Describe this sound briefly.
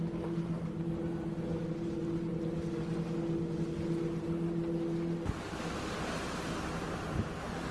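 A boat's engine running with a steady low drone, over choppy water and wind buffeting the microphone. The engine's pitch jumps abruptly a few times as the shots change.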